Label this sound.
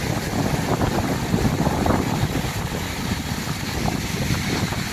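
ocean waves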